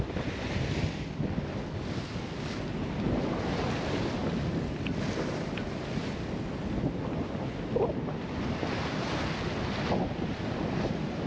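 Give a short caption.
Wind and breaking sea heard aboard a sailing yacht in a heavy, confused swell, with gusts buffeting the microphone.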